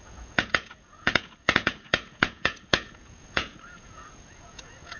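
A rapid volley of about a dozen shotgun shots over roughly three seconds, several guns firing almost on top of one another, with snow geese honking faintly behind.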